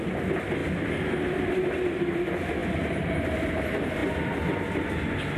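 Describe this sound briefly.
Shanghai Metro Line 2 train running along the elevated track beside the platform: a steady rumble of wheels on rail.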